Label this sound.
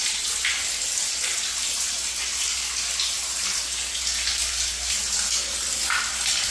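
water tap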